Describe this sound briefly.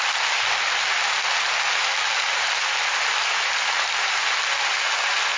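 Pumpkin shoots and leaves sizzling in a hot wok as they are stir-fried. The sizzle is steady, broken by a few sharp clicks of the wooden spatulas against the pan.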